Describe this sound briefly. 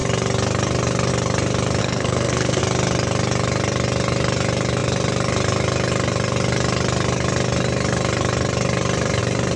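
Motorized outrigger boat's engine running steadily under way, at an even, unchanging pitch.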